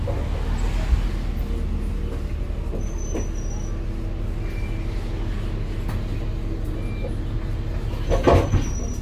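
Bus engine and road rumble heard from inside the moving bus, steady throughout, with a brief louder rattle or knock near the end.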